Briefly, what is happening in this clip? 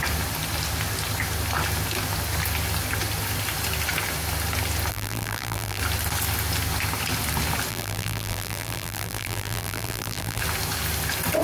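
Battered grass carp pieces deep-frying in a small pan of oil: a steady sizzle and bubbling with frequent small crackles and pops, over a low steady hum. The oil is at medium heat, about 120–150 °C, for a first fry that only firms and lightly colours the batter.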